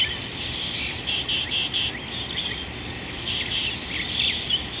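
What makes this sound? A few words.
birds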